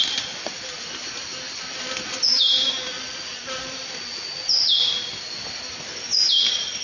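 Forest ambience: a steady high insect drone, and a high call that steps down in pitch and holds briefly, repeated four times about two seconds apart.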